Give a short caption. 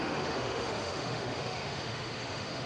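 BAE Hawk jet trainers taxiing, their Rolls-Royce Turbomeca Adour turbofan engines running at low power as a steady rush with a faint high whine.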